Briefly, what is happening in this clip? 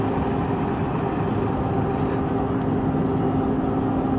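Cabin noise of a Bombardier CRJ-700 climbing after takeoff: the rear-mounted GE CF34 turbofans drone steadily, with a few constant hum tones over the rush of airflow.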